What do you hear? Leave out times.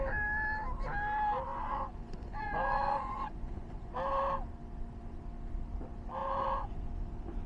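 Domestic white geese honking: a run of short, repeated calls, coming thick and fast.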